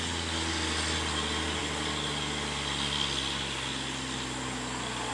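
A vehicle engine running steadily, its pitch slowly dropping, with the low engine hum cutting off near the end.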